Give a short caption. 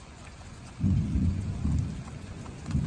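Steady rain.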